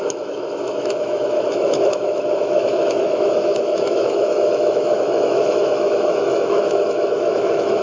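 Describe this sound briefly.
O scale model EMD F-unit diesel locomotive running along the track: a steady, noisy running sound of motor and wheels, with a few faint clicks.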